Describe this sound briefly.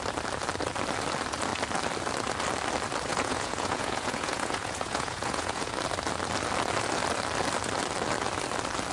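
Steady rain falling on open water.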